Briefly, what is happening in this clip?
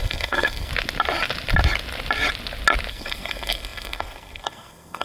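Diced onion scraped off a bamboo cutting board into a stainless pot of browning meat, with food sizzling and scattered clicks of the knife against the board.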